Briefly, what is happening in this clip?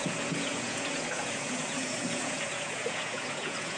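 Wheat-flour masala puri deep-frying in hot oil.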